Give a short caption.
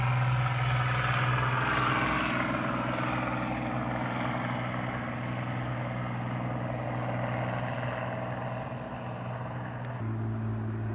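Hawker Hurricane Mk.I's Rolls-Royce Merlin V12 engine at take-off power as the fighter rolls down the runway, lifts off and climbs away.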